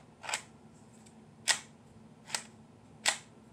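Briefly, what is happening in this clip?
Sharp plastic clicks and clacks of a Lego-brick toy pistol being handled, its clip and moving parts clicked in and out.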